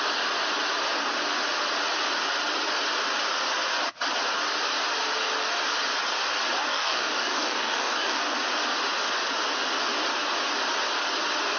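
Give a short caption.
Steady, loud rushing hiss, like static or air noise on the microphone.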